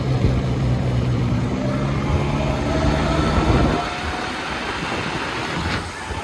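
A vehicle engine running with a steady low hum, which gives way about four seconds in to an even, noisy rush.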